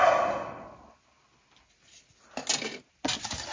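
Plastic model-kit sprues and their bags being handled: a burst of rustling near the start, a few light plastic clicks about two and a half seconds in, then more rustling near the end.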